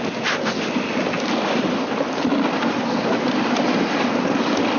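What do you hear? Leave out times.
Dog sled moving over snow: a steady hiss and scrape of the runners mixed with wind on the microphone, growing gradually louder.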